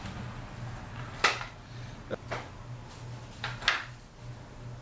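Sword being drawn from its scabbard and swung in a cut: a few short sharp swishes and knocks, the loudest about one and a half seconds in and another near four seconds, over a low steady hum.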